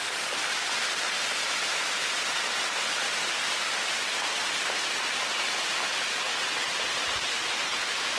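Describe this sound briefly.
Small waterfall pouring steadily off a rock overhang and splashing into a shallow pool, a constant rushing hiss.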